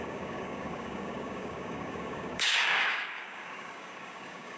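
A single rifle shot about two and a half seconds in, sharp and loud, ringing off over about half a second, above a steady background hum.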